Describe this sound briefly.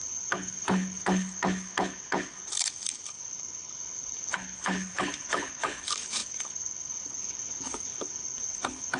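Knife blade being knocked into the wall of a fresh green bamboo tube with a wooden mallet, cutting a hole.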